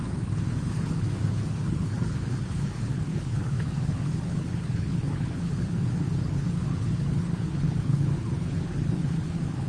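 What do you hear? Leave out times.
Steady low rumbling background noise, unchanging throughout.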